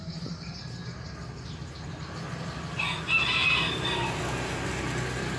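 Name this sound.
rooster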